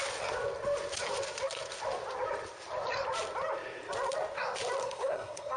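Hunting dogs baying a hog: a steady run of repeated barks and yelps, the sign of the dogs holding the hog at bay. A sharp click about a second in.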